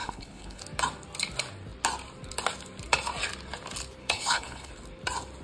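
A metal spoon stirring and tossing crushed instant noodles, cucumber and onion in a bowl. It scrapes and clinks against the bowl, with a sharper clink about once a second.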